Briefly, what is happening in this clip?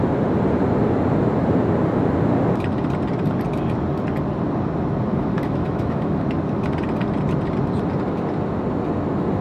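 Steady cabin noise inside an E-4B aircraft.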